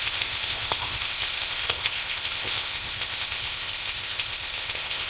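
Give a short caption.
Chicken thighs and garlic cloves frying in a skillet.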